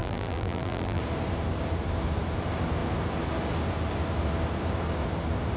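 A steady, even rushing noise, like wind or surf, with faint held tones beneath it.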